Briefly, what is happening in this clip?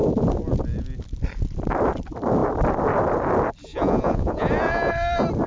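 Burning wreckage of a Hangar 9 Sundowner electric RC plane crackling in open flames, under loud, uneven rushing noise.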